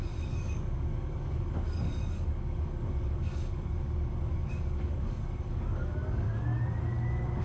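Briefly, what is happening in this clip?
Kishu Railway diesel railcar running slowly on single track, its engine a steady low rumble.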